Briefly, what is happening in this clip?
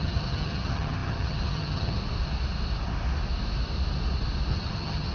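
Snowmobile running steadily at cruising speed, a constant engine and track drone with a steady high whine.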